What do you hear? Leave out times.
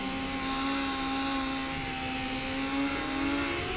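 Motorcycle engine held at fairly steady revs while the bike is ridden on its back wheel.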